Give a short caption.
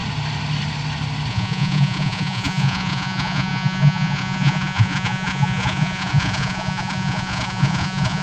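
Combine harvester working in standing grain.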